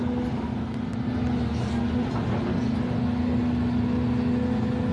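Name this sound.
hydraulic breaker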